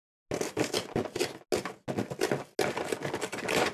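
Packaging of a cardboard Pokémon card collection box being handled and opened: crinkling and tearing in several short runs, with brief silent gaps between them.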